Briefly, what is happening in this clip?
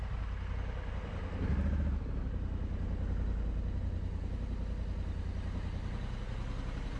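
Honda Africa Twin's parallel-twin engine pulling at low speed up a steep climb under its DCT automatic gearbox.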